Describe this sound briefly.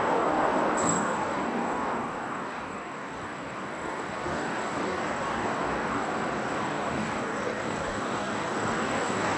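Articulated low-floor streetcar rolling along street track among road traffic.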